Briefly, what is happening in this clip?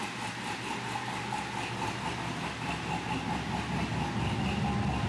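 2003 Chevrolet Silverado's 5.3L V8, with a Brian Tooley Racing Stage 4 truck cam, stock manifolds and a Flowmaster 40 series muffler, running on a chassis dyno for a baseline pull.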